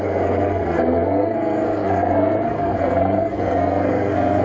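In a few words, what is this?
car engine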